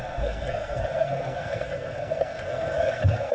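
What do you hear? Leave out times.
Muffled underwater sound in a swimming pool: a steady water gurgle and slosh heard from below the surface.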